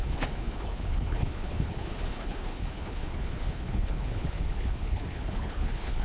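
Ocean surf washing onto the beach, heard as a steady rushing noise, with wind buffeting the microphone as a heavy low rumble.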